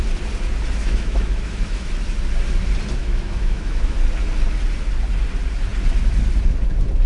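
A vehicle driving, heard from the cab: a steady low rumble of engine and road noise, with some wind noise on the microphone.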